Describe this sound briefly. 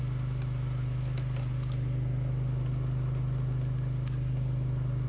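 ATV engine running steadily as the quad rolls along a trail.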